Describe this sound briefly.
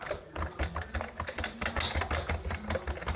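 Keys of a keyboard pressed over and over, a fast, irregular stream of clicks and taps with no notes sounding: the keyboard is not working.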